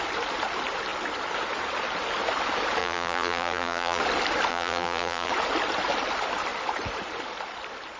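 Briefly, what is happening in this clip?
Pool waterfall water feature splashing steadily.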